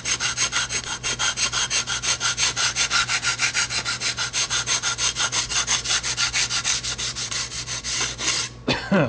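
Bench belt sander with a coarse 60-grit belt grinding balsa wood, the rasp pulsing about seven times a second over the motor's steady hum. About nine seconds in the grinding stops with a brief loud noise, and the motor hum runs on.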